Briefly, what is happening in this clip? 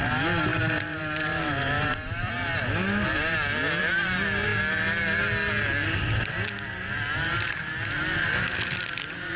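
Motocross bike engine heard on board, revving hard and shifting, its pitch climbing and falling again and again, with several brief sudden drops where the throttle is shut off.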